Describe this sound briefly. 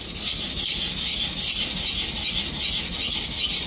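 Forged steel kitchen-knife blade stroked rapidly back and forth on a wet whetstone.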